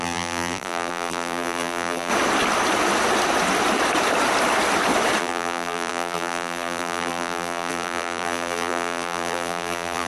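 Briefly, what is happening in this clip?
Shallow river rushing steadily over rocks in a riffle, its level stepping abruptly louder and quieter a few times.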